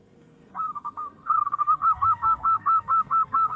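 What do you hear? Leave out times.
Zebra dove (perkutut) cooing.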